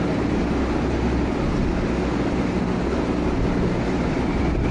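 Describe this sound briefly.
Steady low rumble of moving air on the phone's microphone, with a faint steady hum underneath.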